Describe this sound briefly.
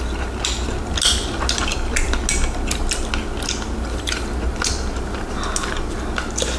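Two people eating noodle soup with chopsticks: faint chewing, with scattered light clicks of chopsticks against bowls.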